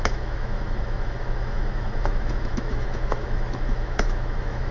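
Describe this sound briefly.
Computer keyboard keys tapped a few at a time, sparse separate clicks, as a password is typed at a console login prompt, over a steady low hum.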